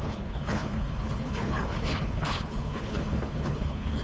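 Crawler excavator's diesel engine running steadily, with several sharp knocks and clanks of its steel tracks and undercarriage on the low-bed trailer's deck.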